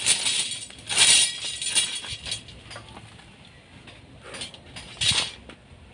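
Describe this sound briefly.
Steel reinforcing bars clinking and clanking while stirrups are bent by hand.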